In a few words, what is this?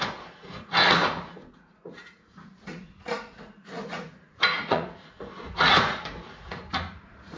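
loom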